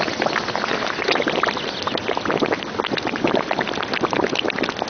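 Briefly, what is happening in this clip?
Waterlogged ground after a downpour bubbling.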